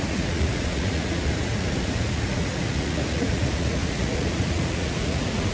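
Steady rush of falling water from the Kuang Si waterfall's cascades: an even hiss with a low rumble underneath, unchanging in level.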